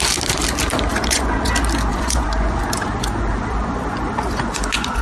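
Clear plastic bag wrapped around a remote control crinkling and crackling as it is handled, in irregular small clicks, over a low steady hum.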